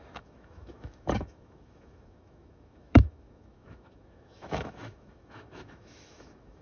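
Hollow clay bricks being set down and knocked into place, three knocks spread over a few seconds, the second the sharpest and loudest.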